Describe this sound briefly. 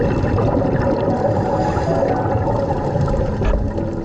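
Steady, deep rush of water noise with no speech, as picked up on a dive camera's soundtrack.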